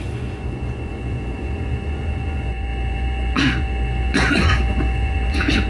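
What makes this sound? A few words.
cough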